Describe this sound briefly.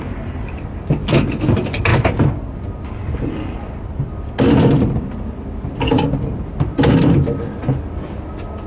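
Knocks, clanks and rattles of an old dishwasher's wire dish racks and door being moved by hand, about eight sharp hits spread through.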